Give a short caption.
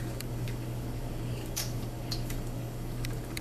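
Metal forks clinking and scraping against dinner plates while two people eat.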